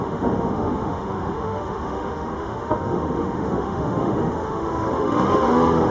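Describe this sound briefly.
City street traffic: a steady low rumble of passing vehicles.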